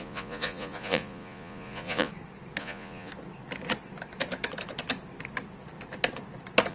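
Computer keyboard being typed on: irregular, sharp key clicks, a few at a time with short pauses between.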